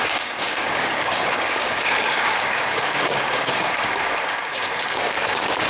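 A litter of puppies eating minced meat together from one plate: a busy, continuous run of small smacking, licking and clicking sounds.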